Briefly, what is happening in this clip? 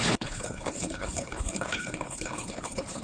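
Wooden spoon stirring beet powder and rice flour in a glass bowl.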